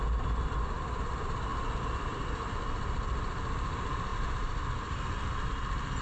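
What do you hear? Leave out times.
Motorcycle on the move: engine running steadily under a heavy low wind rumble on the microphone.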